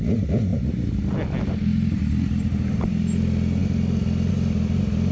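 Vehicle engine running at a steady speed, a constant low engine note, with a single short tick about two and a half seconds in.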